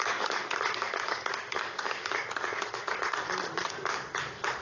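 Audience applauding, many hands clapping together, thinning to scattered single claps and dying away near the end.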